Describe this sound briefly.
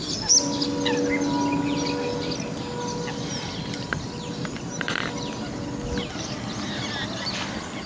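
Coots and small birds calling at a lake edge: many short faint chirps throughout.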